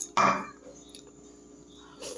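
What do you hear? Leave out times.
Metal fork clinking and scraping on a glass plate in scattered sharp clicks, with chewing in between.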